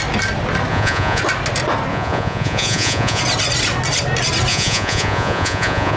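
Quick, repeated scraping and clinking of kitchen utensils against a pot or bowl, thickest in the middle, over a steady low hum of background noise.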